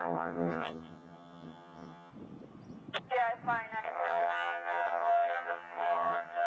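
Air traffic control radio chatter: a thin, narrow-band voice over the VHF radio, opening with a click about three seconds in, over low background noise. It is preceded by a brief voice and a stretch of hiss.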